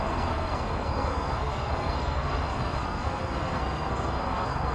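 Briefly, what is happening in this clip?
Steady low rumbling noise with a faint hiss.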